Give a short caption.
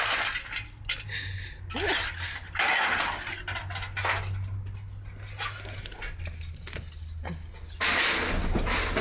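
Thin sheet-metal scrap being handled and tossed down, with repeated irregular clanks and rattles over a low steady hum.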